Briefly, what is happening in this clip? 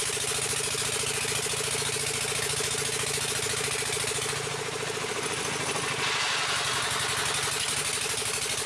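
Engine of a water-well drilling rig running steadily under load, with a knocking rattle from the drilling.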